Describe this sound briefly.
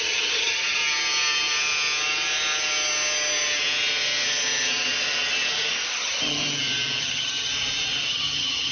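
Cut-off wheel tool (zip cut) cutting through the rusty sheet metal of a pickup's cab corner with a steady high whine.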